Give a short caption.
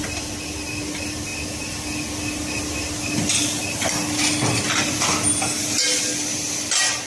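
Automatic induction heating machine feeding steel ejector pins: a steady low hum under irregular metallic clinks and clatters as the pins move through the feeder.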